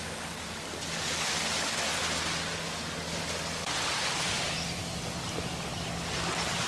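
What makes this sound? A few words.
ocean waves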